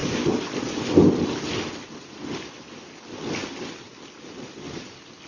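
Heavy rain pouring down with gusts of wind buffeting the microphone. It is loudest about a second in, then eases off in weaker surges.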